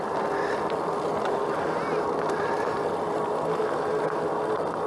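E-bike electric motor whining at one steady pitch under load on a steep climb in pedal assist 3, over a hiss of tyre and wind noise, with a few faint ticks.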